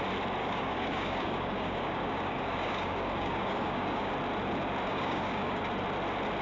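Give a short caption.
Massey Ferguson 178 tractor's four-cylinder diesel engine running steadily at working revs, together with the PTO-driven SIP Šempeter corn harvester it pulls, cutting and feeding corn stalks. The sound is loud and close and does not change.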